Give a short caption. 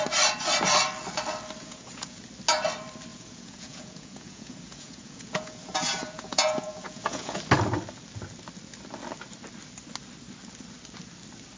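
Wood fire crackling under a steel griddle as flour tortillas cook.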